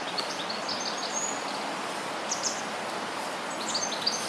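Steady background hiss of outdoor ambience with small birds chirping: a few short, high chirps start about half a second in and come again near the end.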